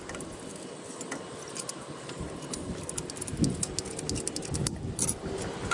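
Scattered light clicks and clinks of PVC pipe, plastic fittings and hand tools being picked up, set down and fitted, with a short louder scrape a little past halfway.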